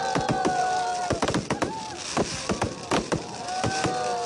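Fireworks display: aerial shells bursting in a rapid, irregular series of sharp bangs and crackles, roughly three a second.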